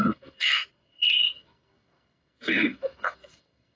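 Video-call audio: a humming noise cuts off just after the start, then a few brief cough-like vocal sounds separated by silences.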